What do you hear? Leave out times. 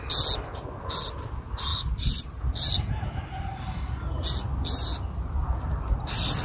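Black-throated sparrows giving many short, very high chip calls, scattered irregularly in quick clusters of two or three, over a faint low rumble.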